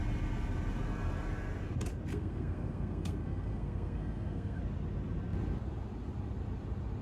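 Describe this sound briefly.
Coach bus engine idling with a steady low rumble.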